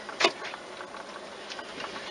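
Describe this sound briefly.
Car rolling slowly along a gravel drive, heard from inside the cabin: a low steady running sound with a few sharp clicks.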